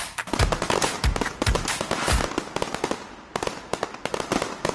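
Fireworks going off: a rapid, dense string of bangs and crackling pops that cuts off abruptly near the end.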